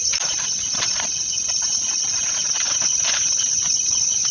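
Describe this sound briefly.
Night insects trilling steadily: one high continuous buzz with a lower rapidly pulsing chirp under it. Scattered light knocks and rustles come through.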